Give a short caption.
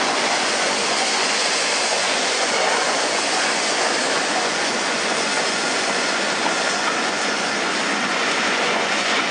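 Peppercorn A1 Pacific steam locomotive 60163 Tornado and its train of coaches running past on the rails.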